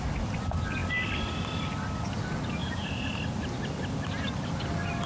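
Birds calling in the background: a few short, high, even-pitched chirps scattered through, over a low steady rumble.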